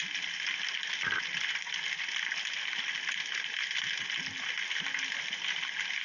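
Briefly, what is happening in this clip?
Underwater ambient noise picked up by a submerged GoPro: a steady, crackling hiss made of many tiny clicks. A few brief low knocks come through.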